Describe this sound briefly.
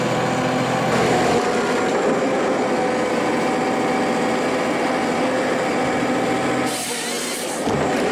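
Forestry harvester running steadily while its felling head works trees.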